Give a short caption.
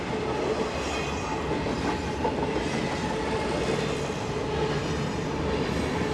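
Freight train's cars rolling past at speed, a continuous rumble with the wheels clacking over rail joints.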